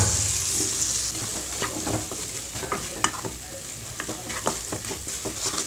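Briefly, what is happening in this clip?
Wooden spatula stirring and scraping boiled mutton pieces through frying masala in a nonstick pan, over a steady sizzle.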